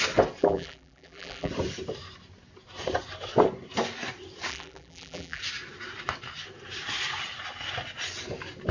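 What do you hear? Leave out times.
Large sheets of scrapbook paper being handled and leafed through.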